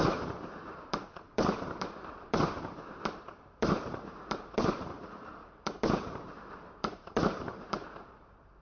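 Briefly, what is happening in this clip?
A 108-shot consumer fireworks cake (Penalty) firing.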